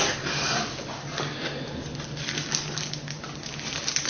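Cardboard box and plastic packaging being handled: a rustle as the box opens, then scattered sharp crinkles of a plastic sleeve and air-cushion wrapping being lifted, over a faint steady low hum.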